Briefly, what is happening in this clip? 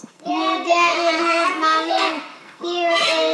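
A young child's voice sing-songing in long held notes, two drawn-out phrases with a short pause between them, without clear words.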